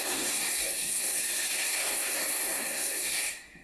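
Water spraying from a handheld shower head into a bathtub as the tub is filled, a loud steady hiss that cuts off about three and a half seconds in.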